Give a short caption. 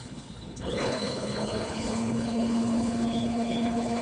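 Foldable mini washing machine's motor starting up after a click, running with a steady hum as it churns the water in the tub.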